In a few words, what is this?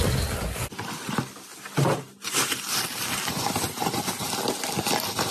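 bubble wrap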